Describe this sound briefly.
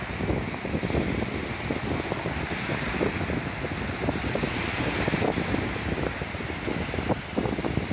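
Wind buffeting the microphone in loud gusts.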